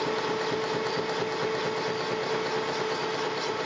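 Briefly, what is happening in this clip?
Metal lathe running steadily while machining a BMW motorcycle connecting rod held in the chuck: a constant, even hum with one strong mid-pitched tone over a fine, fast mechanical rattle.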